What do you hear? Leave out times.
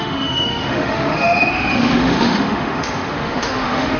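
Scrap metal dumped from a wheel loader's bucket, clattering and scraping into the steel charging box of a scrap baler shear.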